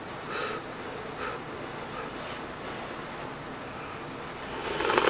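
A few short, soft slurps of hot chicken soup broth from a spoon, then a longer, louder slurp about five seconds in.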